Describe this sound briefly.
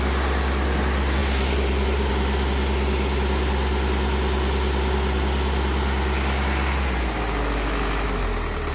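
Truck engine idling steadily up close.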